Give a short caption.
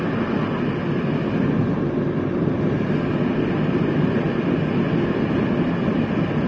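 Steady road and engine noise heard from inside the cabin of a car cruising along an open road.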